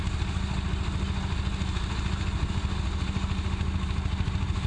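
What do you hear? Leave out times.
Gahir Nippy 45 mini combine harvester running steadily while cutting paddy, its engine a constant drone with a mechanical clatter.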